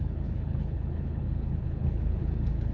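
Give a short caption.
Mercedes W126 300SD's five-cylinder turbodiesel engine idling steadily, a low even rumble with a few faint ticks on top.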